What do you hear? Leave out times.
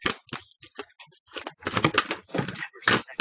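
A deck of oracle cards being shuffled by hand.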